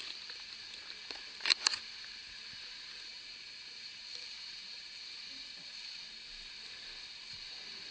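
Cloth sheet rustling as it is moved about, with two sharp clicks close together about two seconds in, over a steady hiss.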